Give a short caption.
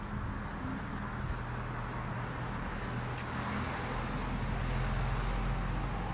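Street traffic.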